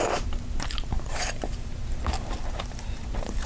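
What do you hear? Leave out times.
A person eating close to the microphone: irregular crunchy bites and chewing, with a handful of louder crunches scattered through.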